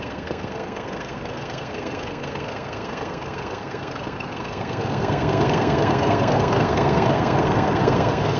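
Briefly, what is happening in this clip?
Steam locomotive letting off steam.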